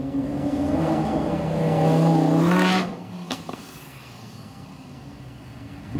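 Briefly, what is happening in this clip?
Sports cars accelerating away from a standing start one after another, each engine revving up in rising runs.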